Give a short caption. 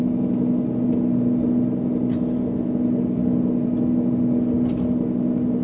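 A flight simulator's piston aircraft engine sound running steadily: a constant engine drone with an even hum and no change in power. A few faint clicks sound over it.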